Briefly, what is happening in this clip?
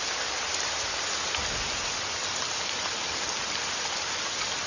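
Steady light rain falling: an even hiss with scattered drop ticks.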